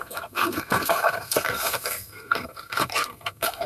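Plastic blister packaging of a Hot Wheels toy car being cut open: a string of small clicks, crackles and scrapes, with one sharper snap about a second in.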